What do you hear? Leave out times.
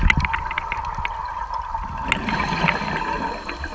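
Scuba diver breathing through a regulator underwater: a hiss on each inhale.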